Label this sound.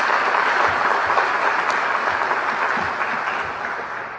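applause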